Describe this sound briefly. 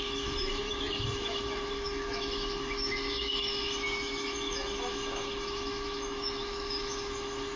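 Small birds chirping and singing, with quick repeated trills, over a steady humming tone.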